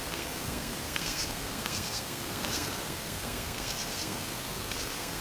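Fingertip swiping and brushing across a smartphone's glass touchscreen while scrolling a web page: about half a dozen short, faint swishes with a few light ticks between them.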